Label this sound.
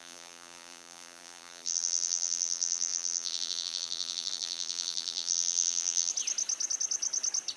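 songbird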